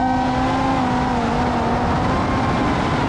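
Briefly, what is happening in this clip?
GEPRC Mark 5 FPV quadcopter's brushless motors and propellers whining.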